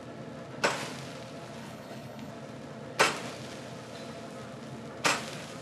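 Chicken skewers sizzling on a wire grill, with three sudden sharp bursts about two seconds apart, each dying away quickly.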